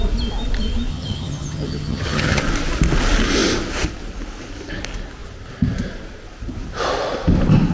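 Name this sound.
outdoor ambience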